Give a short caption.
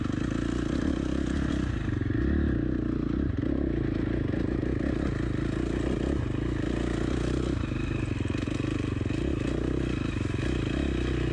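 Dirt bike engine running at low, fairly steady revs as the bike is ridden slowly along a rough, rocky trail.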